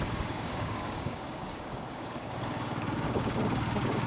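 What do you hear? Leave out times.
Motorcycle engine running steadily while riding, with wind noise on the microphone.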